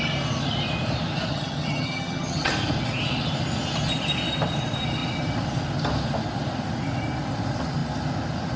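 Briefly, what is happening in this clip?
Potato fries frying in hot oil in a steel pan with a steady sizzle, broken by several sharp clinks of a metal slotted spoon against the pan.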